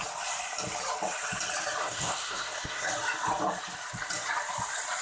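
Chicken and onions sizzling in a hot metal kadhai while a metal spatula stirs and scrapes them, with scattered clicks and knocks of the spatula against the pan.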